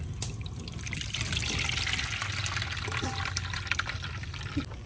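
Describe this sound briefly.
A few light knocks.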